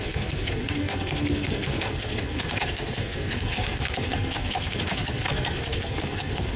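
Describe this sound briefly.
Knife blade shaving thin curls down a dry split stick to make a feather stick.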